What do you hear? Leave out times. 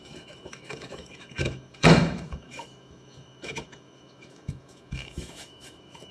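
Wooden strips clicking, knocking and rubbing against each other and the machine table as they are handled and pushed into place by hand.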